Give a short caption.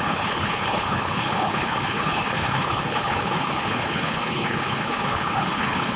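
An engine running steadily at an even pitch, typical of construction machinery idling.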